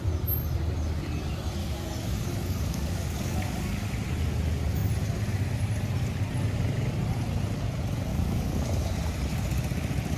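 Street traffic of motorcycles and cars passing close by on a rain-wet road: engines running with the hiss and splash of tyres on the wet surface.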